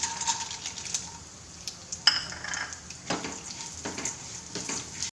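Ghee sizzling in a nonstick kadai as chopped cashews are poured in on top of frying almonds, then a silicone spatula stirring the nuts, with a few soft scraping strokes against the pan. The sound stops suddenly near the end.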